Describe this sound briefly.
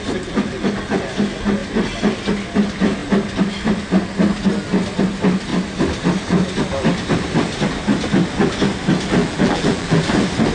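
Great Western steam tank locomotive working a train, its exhaust chuffing in a steady regular beat.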